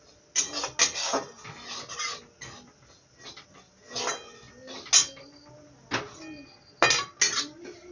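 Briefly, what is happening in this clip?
A metal spatula scraping and clinking against a metal kadai in quick, irregular strokes as dry semolina is stirred while it roasts. The semolina is kept moving so that it does not burn.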